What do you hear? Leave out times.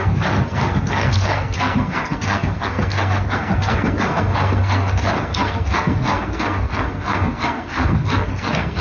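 Horse trotting on soft dirt arena footing.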